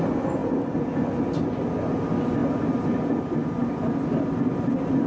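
Steady noise inside the cab of a Nagoya Municipal Subway 3000 series commuter train, with a faint steady whine and two small clicks, one at the start and one about one and a half seconds in.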